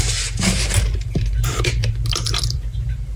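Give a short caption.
Plastic paint containers and cups handled while acrylic pouring paint is poured out: scattered clicks, crinkles and short crackles.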